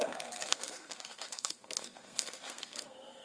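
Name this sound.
foil wrapper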